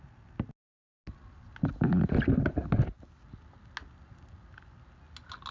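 Close handling noise: a burst of loud rubbing and knocking against the microphone lasting about a second, after a brief dropout, then scattered light clicks as shock-mount parts are handled.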